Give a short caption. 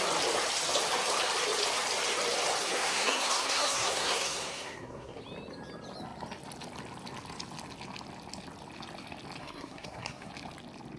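Water from a stone wall fountain's spout splashing steadily into its stone basins.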